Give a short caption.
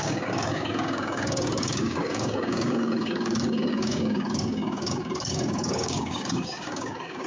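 Mahindra 585 DI tractor's diesel engine running steadily, its loudness rising and falling a little.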